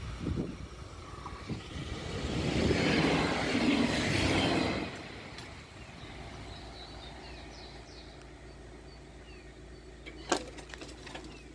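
Short regional passenger train passing over a level crossing, its wheel and rail noise rising to a peak about 1.5 to 4.5 seconds in and then dropping away quickly as it leaves. A single sharp click follows near the end.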